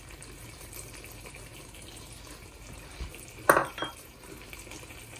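Chicken-liver masala simmering in a steel kadhai on a gas stove, a faint steady simmer, with a short sharp knock about three and a half seconds in.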